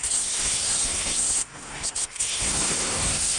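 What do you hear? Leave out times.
Microwaterjet abrasive waterjet cutting through .035-inch stainless steel sheet.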